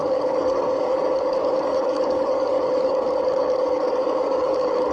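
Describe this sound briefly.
Yamaha Midnight Star 1900's air-cooled V-twin engine running steadily under way.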